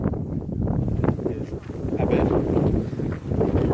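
Wind buffeting the phone's microphone: a loud low rumble that rises and falls with the gusts.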